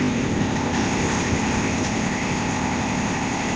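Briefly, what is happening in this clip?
City transit bus engine idling at the platform: a steady low hum with an even drone.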